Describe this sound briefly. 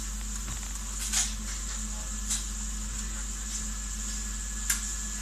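Steady low hum inside a regional passenger train carriage, with a few faint clicks and ticks.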